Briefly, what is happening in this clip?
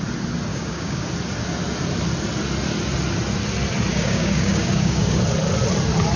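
Road traffic noise: a steady rumble and hiss that grows slowly louder.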